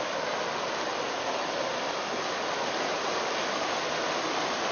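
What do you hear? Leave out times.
Fountain jets splashing into a lake: a steady rushing of water that grows gradually louder.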